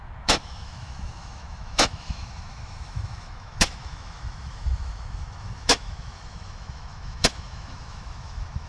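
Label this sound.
Roman candle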